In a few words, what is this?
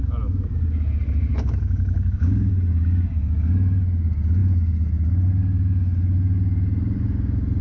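ATV engine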